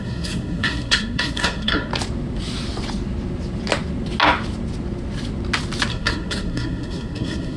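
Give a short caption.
A tarot deck being shuffled by hand: irregular soft clicks and slaps of cards, with three louder sharp snaps spread through it.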